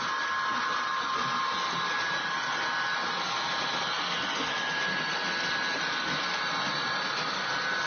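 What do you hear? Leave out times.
HO scale model freight train running over the track: a steady whirr from the motors of the Roco IORE locomotive pair and the wagons' wheels rolling on the rails, with faint tones that come and go.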